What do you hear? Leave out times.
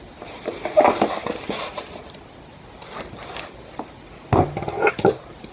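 Cardboard shipping box being handled, with irregular sharp knocks and clicks and bursts of scraping as its taped seams are cut open.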